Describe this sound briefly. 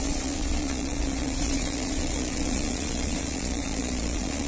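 Tractor-driven multi-fan paddy thresher running steadily.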